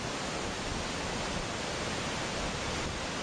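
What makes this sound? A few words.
floodwater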